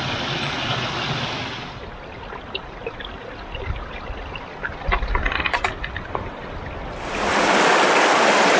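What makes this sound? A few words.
stream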